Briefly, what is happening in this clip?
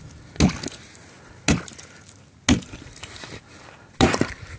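A hand tool chopping into pond ice.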